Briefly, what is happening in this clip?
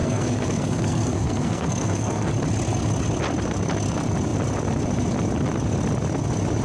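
Class 37 diesel locomotive's English Electric 12CSVT V12 engine working under power as the train runs, heard close up from the cab side.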